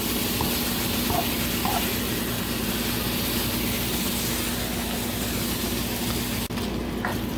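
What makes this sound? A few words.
frying pork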